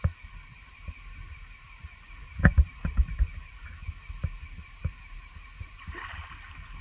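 Water splashing and sloshing in a shallow stream as a snorkelling spearfisher moves through it, with a cluster of dull knocks about two and a half seconds in and a longer run of splashing near the end. A steady high drone runs underneath.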